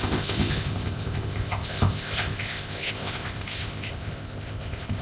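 Water running steadily from a kitchen tap into the sink, a continuous gush over a low steady hum, with a couple of faint clicks about one and a half seconds in.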